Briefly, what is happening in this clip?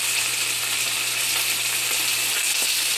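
Food frying in a pan: steady sizzling and crackling, with a low hum underneath.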